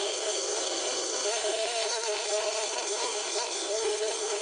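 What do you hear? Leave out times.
Bench belt sander running steadily, with a wooden hammer handle pressed against the moving sanding belt to smooth it.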